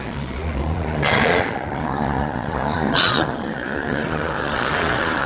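Repair-shop noise: a steady low rumble with two short hissing bursts, one about a second in and one about three seconds in.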